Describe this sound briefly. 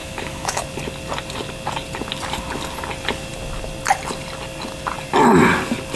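Chewing and biting of thick-crust pizza, with small wet mouth clicks and smacks, over a steady background hum.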